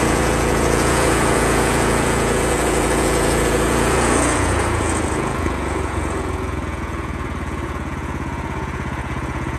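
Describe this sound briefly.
Woodland Mills HM126 portable bandsaw mill's Kohler engine running while the blade is fed through a live oak cant, its note shifting as the cut loads it.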